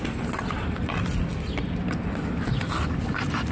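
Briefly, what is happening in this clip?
Border collie panting as it plays with a stick held in its mouth, with scattered short clicks and rustles.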